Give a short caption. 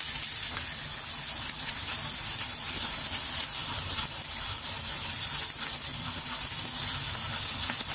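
Scattered knocks and clicks over a low rumble.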